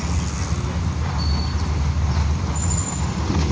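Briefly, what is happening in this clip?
Wind buffeting the microphone, a steady uneven low rumble.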